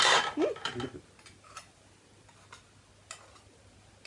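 A table knife clattering and scraping against a plate for about a second, then a few faint, scattered clicks of cutlery as bread is buttered.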